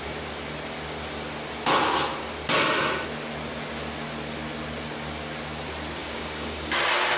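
Metal rice tray struck twice against the rim of a large metal cooking pot, two loud ringing clanks about a second apart as the rice is knocked out, over a steady low hum. Near the end a softer, longer rush of sound as the next trayful of rice is tipped in.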